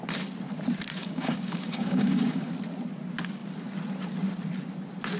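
Twigs and limbs cracking and snapping as they are trimmed off a cut branch: about half a dozen sharp, irregular cracks, with a brief rustle of brush about one and a half seconds in.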